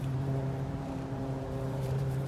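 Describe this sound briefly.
Domestic tabby cat purring while being petted and rubbed, under a steadier and louder low machine hum that runs throughout. There are a few faint clicks, apparently from the handling.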